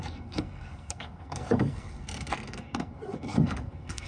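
A Tesla Supercharger connector being plugged into a Tesla Model Y's charge port. The port door opens, and a few short clicks and knocks follow, the loudest about three and a half seconds in as the plug seats in the port.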